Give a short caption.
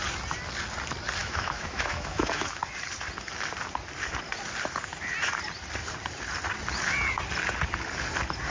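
Footsteps through tall grass, with the rustle of grass and palm fronds brushed aside while walking, and scattered sharp clicks and snaps.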